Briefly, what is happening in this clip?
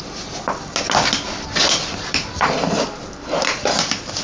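A metal spatula scraping and knocking against the side of a round metal deep-dish pizza pan as a stuck, baked crust is pried loose, heard as irregular sharp clicks and taps.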